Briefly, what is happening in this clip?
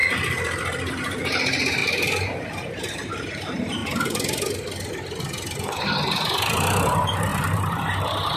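Diesel engines of a backhoe loader and a farm tractor running under load while mud is loaded and hauled. The sound changes abruptly several times.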